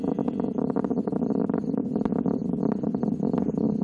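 Distant rumble of a Delta IV Heavy rocket's three RS-68A engines, with dense, irregular crackling over a steady low roar.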